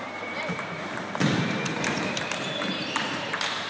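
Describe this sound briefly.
Table tennis rally.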